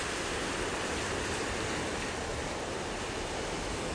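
Ocean surf: waves breaking and washing in, a steady rushing noise.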